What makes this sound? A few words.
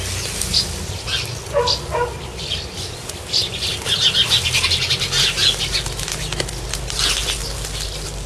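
ferro rod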